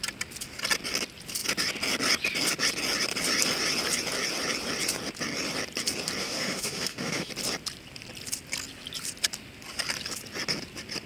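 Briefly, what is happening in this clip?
Hand-cranked ice auger drilling through lake ice: the blades shave the ice with a steady rasping scrape.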